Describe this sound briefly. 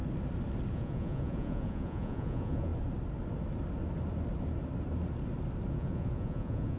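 Steady low rumble of a car's road and engine noise heard from inside the cabin while cruising at highway speed.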